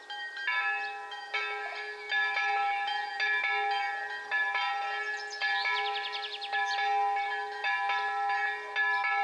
Stalos, Crete, soundscape with churchbells
Stalos, Greece, 8 May, ~10:00